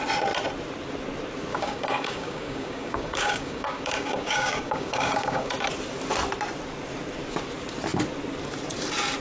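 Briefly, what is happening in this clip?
Pry bar levering the shift fork assembly loose inside an NP242 transfer case's aluminium housing.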